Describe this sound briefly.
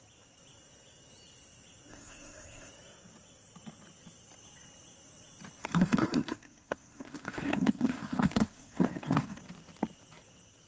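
Steady high-pitched insect chirring in the background.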